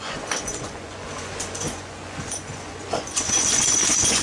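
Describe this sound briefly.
Small terrier romping on carpet, scuffling and rubbing itself against the bedding and floor.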